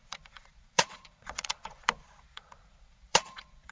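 Air Venturi Avenger .22 PCP air rifle fired twice, about two and a half seconds apart, with smaller clicks of the action being worked between and after the shots. The shots clear the plenum after the regulator has been adjusted.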